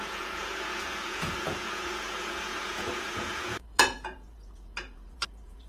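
A steady hiss-like noise that cuts off abruptly about four seconds in, then a frying pan is set down on a gas stove's metal grate with one loud clank, followed by a few lighter knocks.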